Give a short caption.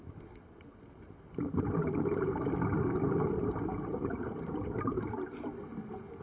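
Scuba regulator breathing heard underwater.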